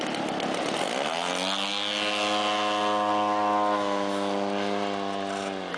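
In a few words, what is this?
model airplane engine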